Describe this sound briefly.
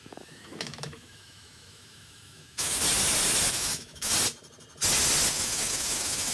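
Compressed air hissing in loud on-off bursts from a hand-held blow gun feeding a Stuart Models James Coombes table steam engine.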